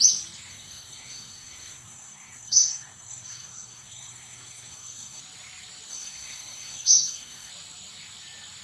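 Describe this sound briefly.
Forest ambience: a steady high insect drone.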